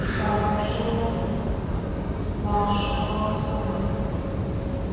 Waiting for a train back to Frankfurt Oder.